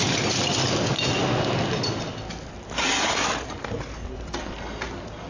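Crackling and sharp clinks from a tatara clay smelting furnace being broken open at its base to let the molten slag flow out, with a short rush of noise about two and a half seconds in and another near the end.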